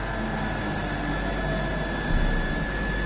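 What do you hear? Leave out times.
CNC milling machine running, its spindle giving a steady hum with a high, constant whine.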